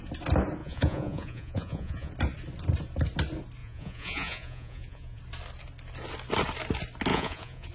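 A metal fork mashing avocado in a bowl, its tines knocking and scraping against the bowl in irregular clinks. Near the end, a pepper grinder being twisted, a short grinding rasp.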